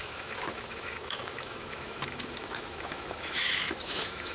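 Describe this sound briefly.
Cordless drill driving three-inch exterior deck screws through a wooden French cleat into a tree trunk.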